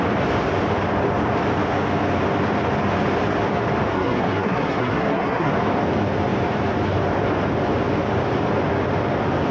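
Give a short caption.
Passenger train at a station platform: a loud, steady rumble of train noise with a faint steady hum, with no sudden knocks or squeals standing out.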